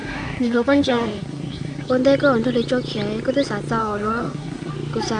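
A woman speaking in bursts, with a steady low hum beneath.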